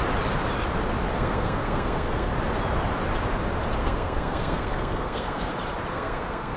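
Steady wind rumbling on the microphone in open mountain country. Faint, short distant bird calls come through in the middle. The sound eases down near the end.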